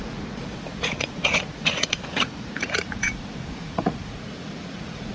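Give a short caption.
A stovetop moka pot being handled.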